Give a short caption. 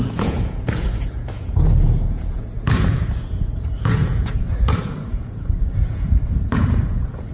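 Basketball bouncing on a hard court as it is dribbled, a string of sharp bounces at uneven intervals.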